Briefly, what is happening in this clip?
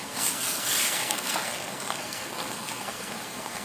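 Hot broth pouring from a large metal pot into a stainless-steel fish-cake tray, splashing steadily.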